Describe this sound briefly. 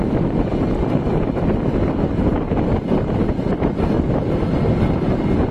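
Steady wind buffeting on the microphone of a moving motorcycle, mixed with the bike's engine and road noise at cruising speed.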